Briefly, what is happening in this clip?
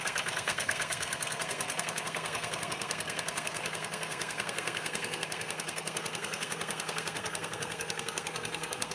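Single-cylinder diesel engine of a two-wheel hand tractor running steadily with a rapid, even beat while it pulls a plough through wet paddy mud.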